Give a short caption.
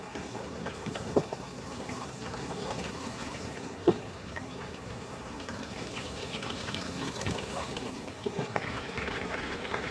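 Whole masala-coated chickens deep-frying in hot oil in a large open pot.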